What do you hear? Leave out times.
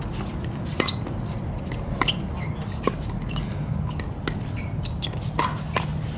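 Pickleball paddles striking a hard plastic ball in a doubles rally.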